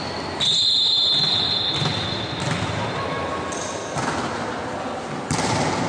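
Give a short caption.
Volleyball rally in a sports hall.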